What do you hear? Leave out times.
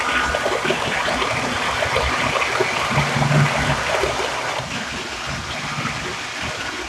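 HO-scale model train, an FS E444 electric locomotive hauling UIC-X coaches, rolling along the track: a steady rushing rattle of small metal wheels on rail.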